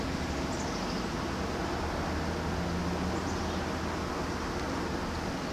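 Steady outdoor background noise, an even hiss over a low rumble, with a few faint, short, high chirps from small birds.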